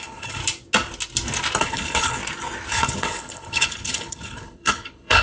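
A metal utensil stirring frozen corn, cubed butter and cream cheese in a stainless steel multi-cooker pot, scraping and clinking against the metal. Near the end comes a rapid run of about nine loud, ringing metal taps.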